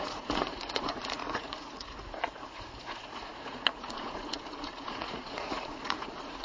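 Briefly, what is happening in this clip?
Mountain bike rolling over a rocky dirt singletrack, with the chain and bike rattling in a dense, continuous clatter.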